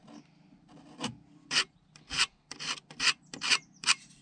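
Snap-off utility knife blade scraping squeezed-out glue from the joints of unoiled tongue-and-groove boards, in about eight quick strokes starting about a second in.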